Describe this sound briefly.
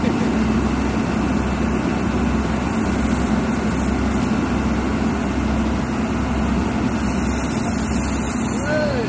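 Crawler water-well drilling rig running under power, a loud, steady mechanical din of engine and drilling machinery.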